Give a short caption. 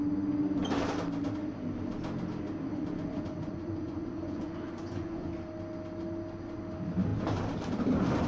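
Electric tram running along its rails.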